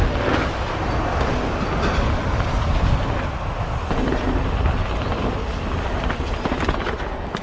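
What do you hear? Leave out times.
Mountain bike, a 2018 Intense Recluse with 27.5-inch wheels, rolling fast down a loose gravel and leaf-strewn dirt trail: a steady rumble and rattle of tyres and bike over the stones and bumps.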